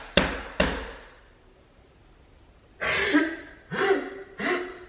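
Three quick thuds about half a second apart, then, after a short lull, three short wordless vocal outbursts.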